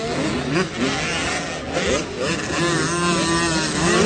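Two-stroke 85 cc motocross bike engine revving hard, its pitch sweeping up and dropping back again and again with throttle and gear changes. It holds a steady pitch for about a second past the middle.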